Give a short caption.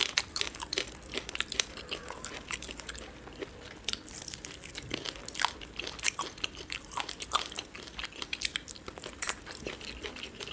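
A person chewing and biting food close to the microphone, with many short, sharp mouth clicks at an uneven pace.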